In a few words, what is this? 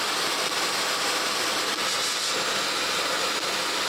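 cutting torch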